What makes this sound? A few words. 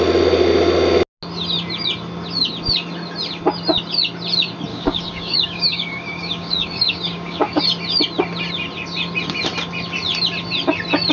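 chicks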